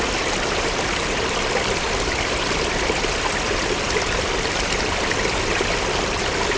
Molavenai, Lithuania, streamlet
streamlet on Molavenai mounds